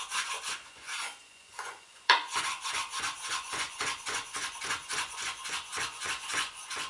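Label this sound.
knife chopping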